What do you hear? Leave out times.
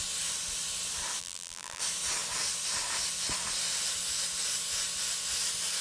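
Iwata HP-CS Eclipse gravity-feed airbrush spraying, a steady hiss of compressed air and atomised paint with small swells in strength.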